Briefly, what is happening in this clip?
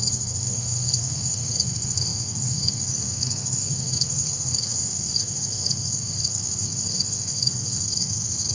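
Insects trilling steadily in a high-pitched chorus.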